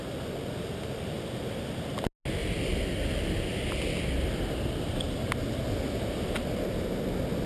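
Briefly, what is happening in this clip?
Steady rush of a white-water mountain stream tumbling over boulders in a narrow rock gorge.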